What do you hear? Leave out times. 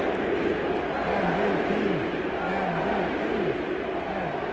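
Basketball arena crowd cheering, clapping and shouting.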